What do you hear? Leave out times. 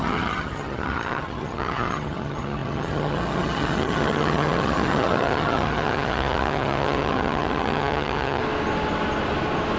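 Hidromek HMK 640 wheel loader's diesel engine running under work.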